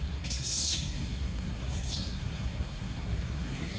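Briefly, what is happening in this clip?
A few short, high-pitched chirping animal calls.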